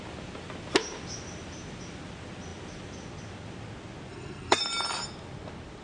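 Two sharp glassy clinks over a steady hiss: the first, about half a second in, trails a faint high ringing; the second, louder, near the end, rings brightly for about half a second.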